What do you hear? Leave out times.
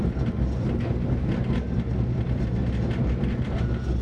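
Passenger train of the Cuyahoga Valley Scenic Railroad riding along the rails, heard from aboard: a steady, loud rumble with a low drone underneath and faint clicks from the wheels on the track.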